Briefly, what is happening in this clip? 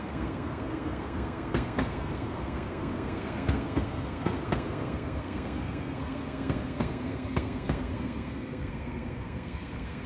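Electric locomotive pulling a passenger train out of the station: a steady rumble with bursts of wheel clicks as the train rolls over rail joints and points, slowly fading.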